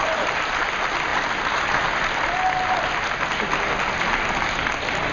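Crowd applauding steadily for the two fighters, easing off slightly near the end.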